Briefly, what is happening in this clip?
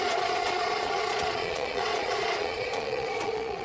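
Electric drum-type sewer snake running, its 18-inch drum spinning the steel cable in the drain line.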